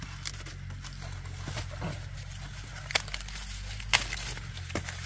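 Ears of corn being handled and put into a woven bamboo basket: scattered sharp snaps and knocks, with dry corn leaves and husks crinkling, over a low steady rumble. The two loudest snaps come about three and four seconds in.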